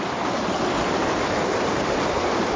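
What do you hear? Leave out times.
A fast mountain stream rushing through whitewater rapids over rocks, a steady unbroken noise.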